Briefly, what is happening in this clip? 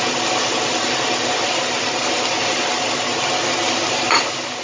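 Sauce simmering in a wok: a steady bubbling hiss under a constant low hum.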